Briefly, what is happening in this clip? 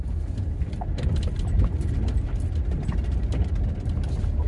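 Minivan driving slowly on a dirt road, heard from inside the cabin: a steady low rumble from the engine and tyres, with small rattles and ticks from the van's interior as it rolls over the uneven surface.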